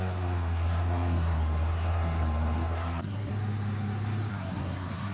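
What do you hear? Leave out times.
Heavy diesel engine of a loaded Mitsubishi Fuso ten-wheel dump truck labouring up a dirt ramp.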